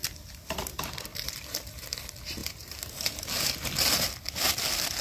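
Thin plastic bags crinkling and rustling as hands open them and handle the food inside, with many small crackles. It gets louder and busier about three and a half seconds in.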